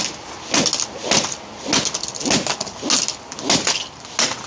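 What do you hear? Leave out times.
A wooden-handled hammer smashing a Samsung Galaxy smartphone lying on concrete.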